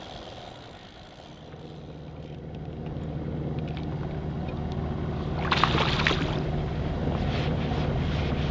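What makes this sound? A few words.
fish splash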